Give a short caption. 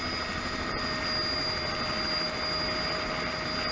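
Bell 206B3 JetRanger heard from inside the cabin in flight: the Allison 250 turboshaft's steady high whine over the main rotor's low chop.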